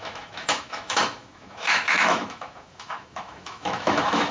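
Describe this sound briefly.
African grey parrot splashing and dabbling in a shallow water dish while playing with a toy turtle, in several separate spells of splashing with sharp clicks and knocks between them.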